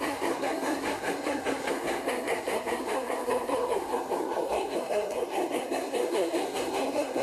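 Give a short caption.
Garden-scale model steam locomotive running with its train.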